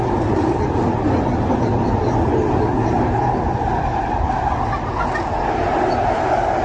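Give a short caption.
Underground train running, heard from inside the carriage: a loud, steady rumble and roar of wheels on rails that holds level throughout.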